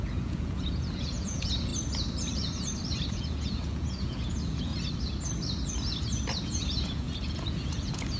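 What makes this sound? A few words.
bird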